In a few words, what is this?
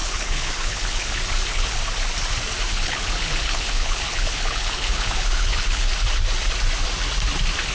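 stream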